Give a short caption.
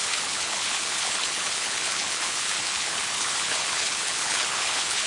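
Steady rain falling.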